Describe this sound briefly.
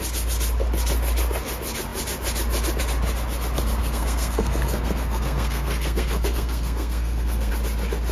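Stiff bristle brush scrubbing a leather boot upper in rapid back-and-forth strokes, a continuous scratchy rubbing, over a steady low hum.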